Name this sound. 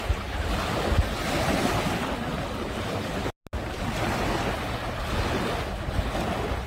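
sea waves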